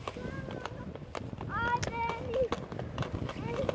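Inline skate wheels rolling and clicking irregularly over a rough asphalt lane, with short high-pitched children's calls in the middle and again near the end.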